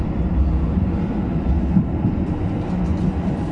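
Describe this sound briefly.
A 1977 light-rail car running along street track, heard from just behind the driver's cab. There is a steady low rumble of running gear and wheels on rail, with scattered clicks and knocks.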